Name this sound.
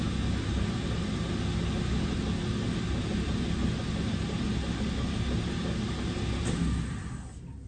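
belt sander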